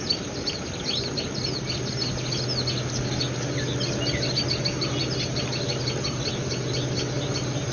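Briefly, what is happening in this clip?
Outdoor ambience of bird chirping: rapid high chirps keep on over a steady low hum.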